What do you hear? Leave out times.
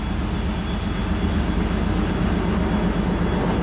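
M62 diesel locomotive's two-stroke V12 diesel engine running under load as it approaches and passes close by.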